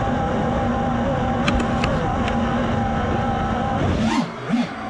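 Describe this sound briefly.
Brushless motors of an FPV freestyle quadcopter spinning at idle with a steady whine.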